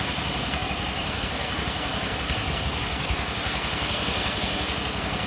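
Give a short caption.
Band sawmill running steadily, its blade cutting lengthwise through a long teak plank: a continuous machine drone with a steady hiss over it.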